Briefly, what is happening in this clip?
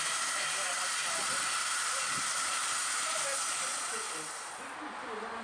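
Polish 'Slask' class 0-8-0T steam tank locomotive moving slowly.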